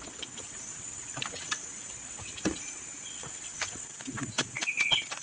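Steady high-pitched drone of insects, with scattered snaps and crackles of footsteps on bamboo poles and dry leaves. A few short chirps come near the end.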